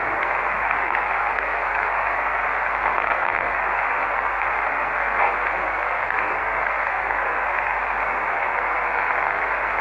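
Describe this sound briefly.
Steady static hiss from a CB radio receiver on 27.555 MHz while no station is talking, with a few faint clicks.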